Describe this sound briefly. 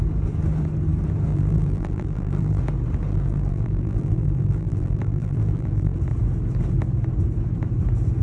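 Airliner cabin noise during the landing roll on the runway: a steady rumble of engines and wheels.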